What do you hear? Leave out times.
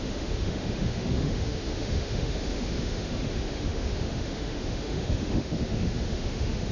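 Water pouring over a concrete spillway and churning below: a loud, steady rush of noise.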